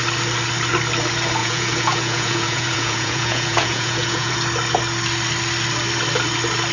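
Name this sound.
water tap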